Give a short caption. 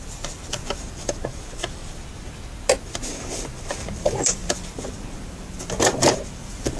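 Small domestic electric sewing machine stitching fabric patches onto terry towelling in short runs.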